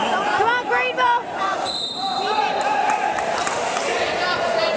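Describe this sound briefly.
Indistinct talk from spectators echoing in a gymnasium during a wrestling bout.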